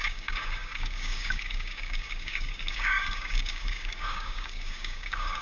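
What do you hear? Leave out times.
Bicycle rattling and knocking as it rides over a bumpy, muddy track, with irregular clicks and clatters from the bike and camera mount. A steady low wind rumble sounds on the microphone.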